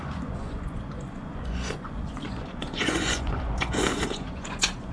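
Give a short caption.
A person eating thick noodles: chewing and several short noisy mouth sounds, with scattered light clicks of metal chopsticks and spoon against the dishes.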